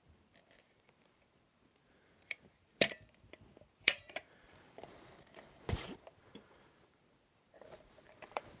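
A few sharp clicks and knocks with light handling noise between them, the loudest about two and a half and three and a half seconds in and more near the end: a caulking gun of construction adhesive being lifted away and set down.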